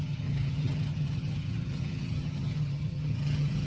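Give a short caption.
Single-cylinder Briggs & Stratton engine of a Baja off-road buggy running under throttle as the car is driven.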